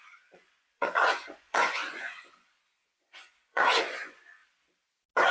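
A person coughing repeatedly: about six short, harsh coughs, some coming in pairs, with brief pauses between.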